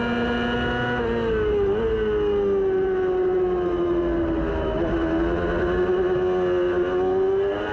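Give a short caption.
600cc racing motorcycle engine running at high revs under race conditions.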